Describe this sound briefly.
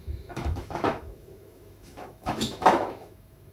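A paint-covered rubber balloon dabbed against a stretched canvas on a table: a series of about six soft, irregular thuds as it is pressed down and lifted.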